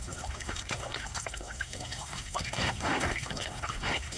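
Water trickling and splashing into a small garden pond, with scattered sharp drips and splashes, one louder splash about half a second in.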